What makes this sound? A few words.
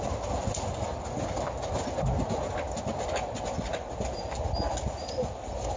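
horse hooves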